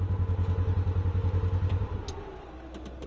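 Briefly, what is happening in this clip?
A UTV's engine idling with a steady low chugging pulse.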